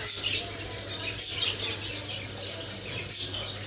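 Three faint, short, high chirps, birdlike, over a low steady hum.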